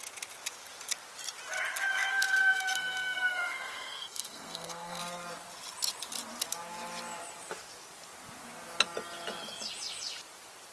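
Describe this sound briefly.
Farm animals calling in the background.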